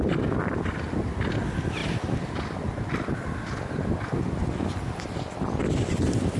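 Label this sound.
horse hooves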